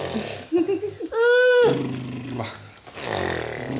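A young child's voice: one loud, high, held call lasting about half a second, about one and a half seconds in.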